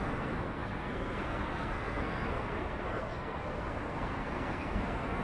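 Steady rushing noise of a bicycle ride in motion: wind on the microphone and tyres rolling, with no distinct events.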